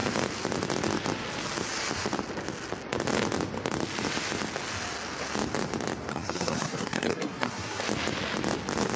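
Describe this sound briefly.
Fireworks display: aerial shells bursting and crackling in a dense, unbroken barrage of bangs.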